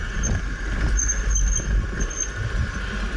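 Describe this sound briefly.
Mountain bike riding along a rough dirt singletrack, with scattered rattles and clicks from the bike over the uneven trail. Wind rumbles on the microphone.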